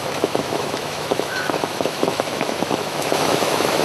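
Rain falling steadily, with separate drops striking close by.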